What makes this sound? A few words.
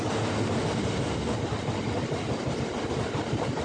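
freight train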